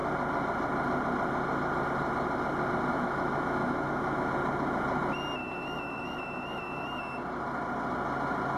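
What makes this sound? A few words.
locomotive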